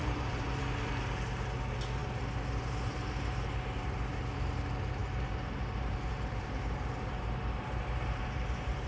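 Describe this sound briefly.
Diesel engines of heavy asphalt-paving equipment running steadily, a Caterpillar 420E IT backhoe loader driving among them, with a thin steady whine over the low engine drone.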